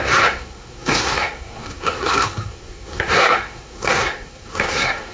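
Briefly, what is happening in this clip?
Small kitchen knife cutting strawberries into pieces on a cutting board.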